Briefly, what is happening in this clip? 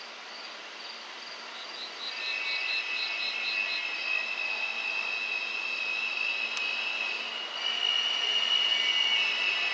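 R160 New York City subway train approaching around a curve and running into the station alongside the platform. Its wheels squeal in several high, steady tones that grow louder as it nears, with a few sharp clicks along the way.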